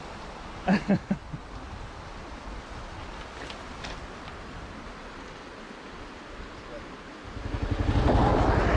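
A low steady rush of river water, then, about three-quarters of the way in, a single-cylinder 650 cc dual-sport motorcycle engine comes in loud with fast, even firing pulses as the bike rides up on gravel.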